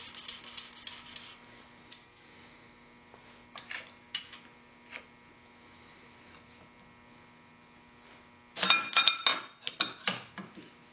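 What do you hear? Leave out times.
Chisel in a General sharpening jig rubbed back and forth on a fine DMT diamond sharpening plate.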